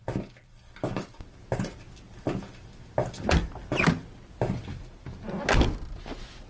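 Alfa Romeo GTV's door being worked: a few light footstep-like clicks, then sharp thunks of the handle and latch, the loudest near the end as the door shuts. A steady hum comes in about one and a half seconds in.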